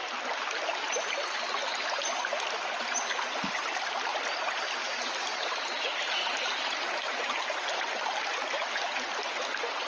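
Shallow rainforest stream running over stones and gravel: a steady rush of flowing water.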